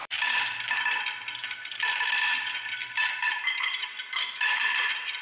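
Many glass marbles rolling and clattering down wooden marble-run tracks: a dense, continuous stream of clicks and clinks as they knock against the wood and each other, with a brief drop in sound just after the start.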